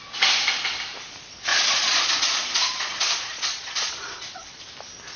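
Crested black macaques giving harsh, hissing, rapidly pulsing calls in two long bursts, the second longer and fading out.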